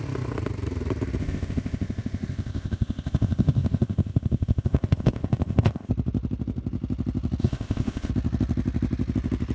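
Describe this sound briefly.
Kawasaki ER-5's parallel-twin engine running through a Hawk aftermarket silencer with its baffle removed, giving a loud, open exhaust note.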